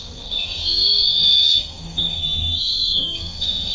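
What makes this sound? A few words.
bald eaglet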